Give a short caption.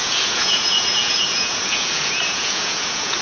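Woodland ambience: a steady high-pitched insect drone with scattered short bird chirps. Occasional light clicks and rustles come from hands working paracord through the brush.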